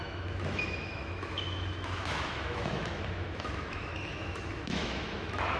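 Badminton rally in a sports hall: sharp racket strikes on the shuttlecock at irregular intervals of about a second or more, with short squeaks of shoes on the court floor.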